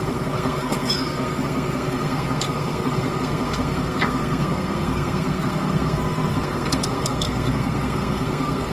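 Ford F-150's engine idling steadily under the truck, with a few light metallic clicks of a wrench working on the transmission fill plug; the sharpest click comes about halfway through, and a quick cluster comes near the end.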